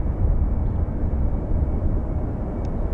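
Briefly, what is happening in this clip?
Jet engine of a NASA ER-2, its General Electric F118 turbofan, running steadily as the aircraft sits on the runway. It is a low, even noise with no change in pitch.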